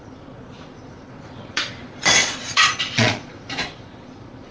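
A metal ladle and spoon clinking against a ceramic plate: a quiet start, then about five or six sharp knocks in quick succession from about two seconds in, as the poached egg is eased off the ladle onto the plate.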